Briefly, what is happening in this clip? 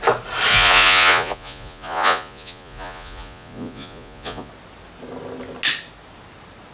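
Bamboo serving tray being handled on a wooden table: its inset bamboo plates rub, slide and knock against the frame.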